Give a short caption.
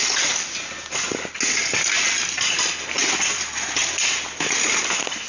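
Loose broken-brick rubble and gravel scraping and clinking: an uneven run of short knocks and crunches.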